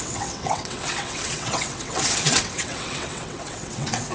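A dog gnawing on a plastic water bottle: faint crackling and clicking of plastic, with a louder crinkling crunch about two seconds in.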